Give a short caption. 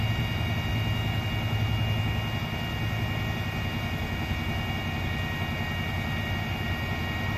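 Paccar MX-13 12.9-litre six-cylinder diesel truck engine running steadily, with a steady high whine over its rumble.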